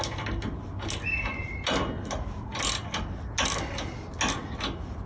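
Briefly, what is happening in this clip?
Hand ratchet clicking in short, irregularly spaced strokes as a 1/4-inch bolt is run down into a locking nut until it is tight.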